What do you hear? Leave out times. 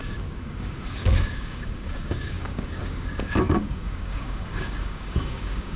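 A series of sharp wooden knocks as boards are handled and set down on a wooden workbench.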